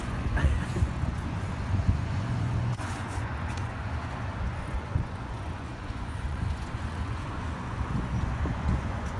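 Steady road traffic noise from passing cars, with a few light clicks.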